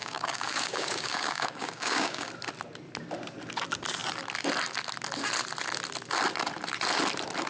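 Foil trading-card pack wrappers crinkling and crumpling in the hands as a jumbo pack is torn open and handled, an irregular run of crackles.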